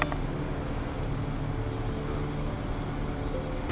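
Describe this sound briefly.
Steady low hum inside a parked car.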